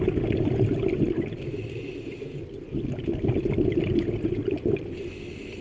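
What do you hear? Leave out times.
Scuba diver breathing through a regulator, heard underwater.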